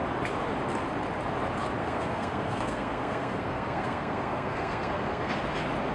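Tennis ball struck by a racket during practice groundstrokes: a sharp pop right at the start, then fainter hits and bounces every second or two. A steady noisy background runs underneath.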